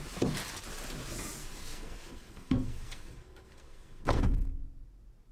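A person shifting and climbing out of a Suzuki kei truck's cab, with clothing rustle and handling noise, a clunk about two and a half seconds in, then the door shut with a heavy thud about a second and a half later.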